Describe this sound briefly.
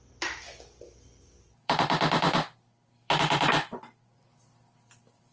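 Two short bursts of rapid knocking: a glass tube pan full of cake batter rattled against the table to settle and level the batter, after a softer scrape a little earlier.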